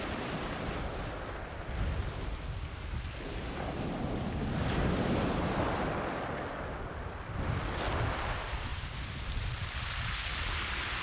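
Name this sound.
ocean waves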